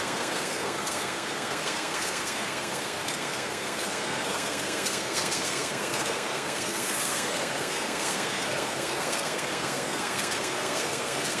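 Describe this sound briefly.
Fish-processing machinery running in a cannery.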